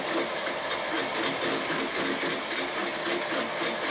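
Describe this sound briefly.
Milling machine drilling through a metal pump housing with a 12 mm carbide drill, fed slowly by the table.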